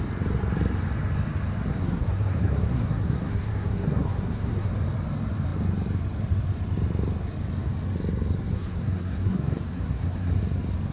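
Domestic cat purring while being stroked on the head: a low, steady purr that swells and fades in a slow rhythm.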